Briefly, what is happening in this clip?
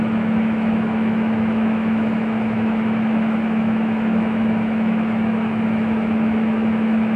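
A steady hum, one unchanging tone, over a faint even hiss.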